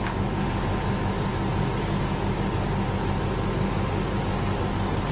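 Steady machine-like background hum made of several fixed low tones. Faint clicks of plastic parts being handled come about a third of half a second in and again near the end.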